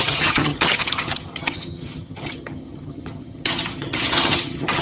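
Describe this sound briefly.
Rustling and crinkling of a blue woven-plastic IKEA shopping bag and the paper and plastic packaging inside it as items are handled and lifted out, with small clicks and knocks.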